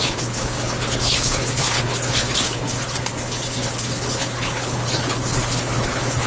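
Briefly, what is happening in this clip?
Steady rush of running water under a constant low hum, with small wet crackles scattered through as the skin of a yellowtail fillet is pulled off with pliers.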